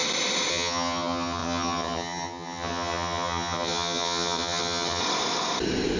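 Homemade propane-fuelled turbojet engine running steadily at idle, about 32,000 rpm: a loud, continuous jet rush and whine. The tone changes abruptly several times.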